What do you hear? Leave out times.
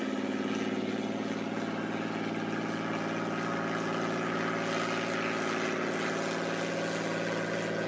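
Cummins 220 diesel engine of a Lima Model 65-T shovel's four-axle truck carrier, running at a steady speed as the carrier drives, with a constant drone that barely changes in pitch.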